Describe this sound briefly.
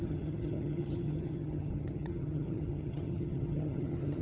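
Steady low rumble of a moving passenger train, heard from inside the carriage.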